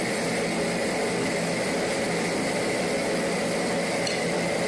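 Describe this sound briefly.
A blacksmith's forge running with a steady rushing noise and a thin whistle above it. The steel bar is heating to a bright orange glow.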